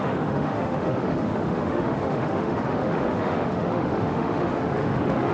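Steady, loud wind rush on the microphone of a motorcycle riding along a dirt road, with the bike's engine and tyre noise underneath.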